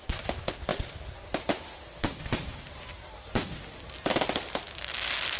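Aerial firework shells bursting in quick, irregular succession, many sharp bangs a fraction of a second apart. About five seconds in, a denser hissing stretch lasts about a second.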